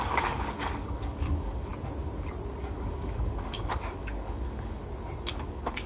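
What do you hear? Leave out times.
Close-up chewing and crunching of food.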